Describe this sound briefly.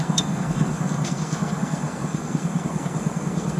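Scattered metallic clicks and knocks of hand tools and the brake caliper being handled at a car's front wheel hub.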